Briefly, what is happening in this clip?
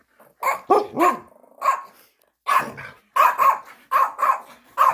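Alaskan malamute vocalizing excitedly.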